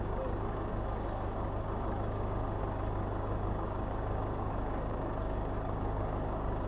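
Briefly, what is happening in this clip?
Old forklift's engine running steadily with a low hum as the truck is driven.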